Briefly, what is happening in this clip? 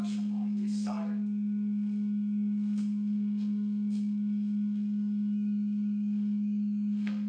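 Steady sine test tone at about 207 Hz (G#3) from a tone generator, held at one pitch and level, exciting a room resonance for an acoustic absorber test.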